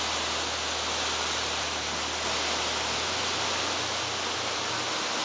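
Steady rushing noise over a low hum: the running of a coal-fired campus steam plant. The hum shifts slightly a little past halfway.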